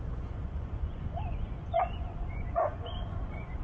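A dog barking twice, a little under a second apart.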